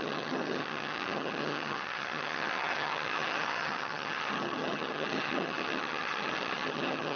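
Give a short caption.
Massey Ferguson 8480 tractor's six-cylinder diesel engine running steadily under load, pulling a Sulky combination drill.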